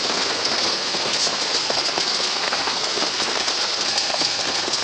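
Hail and heavy rain falling, a dense, steady hiss of countless small impacts.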